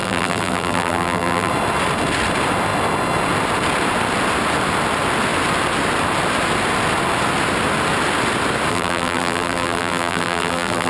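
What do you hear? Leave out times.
Steady, loud rush of airflow over the GoPro on an FPV flying wing in flight, with a faint, steady whine from the plane's motor and propeller.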